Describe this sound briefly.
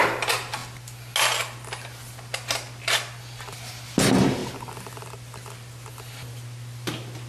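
Knocks and clatter of a compact wood router (trimmer) being handled and adjusted on a workbench, with its motor not running.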